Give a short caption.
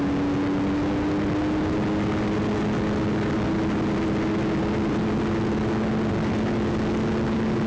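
Snowmobile engine running at trail speed, loud and steady.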